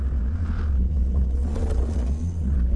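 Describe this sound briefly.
GAZ Volga's ZMZ-406 four-cylinder engine running steadily, on a freshly flashed Mikas 7.1 engine control unit, heard from inside the cabin as the car is driven slowly. A few short knocks and clicks come over the steady hum.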